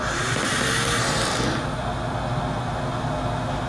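Philips Trilogy 100 ventilator delivering a mechanical breath: a rush of air through the circuit lasting about a second and a half, fading to its steady running hum.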